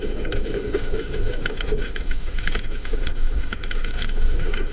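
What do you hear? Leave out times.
Muffled underwater noise picked up through a camera housing: a low steady hum and water rumble with scattered sharp clicks and knocks.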